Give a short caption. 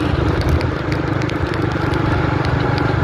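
Motorbike engine running steadily on the move, a low rumble with a faint steady hum above it, and frequent small crackling clicks over it.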